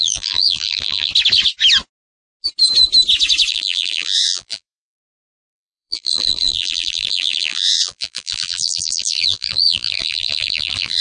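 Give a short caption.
Lined seedeater (Sporophila lineola) singing: fast, high, buzzy trills mixed with clear whistled notes, in three phrases broken by short pauses.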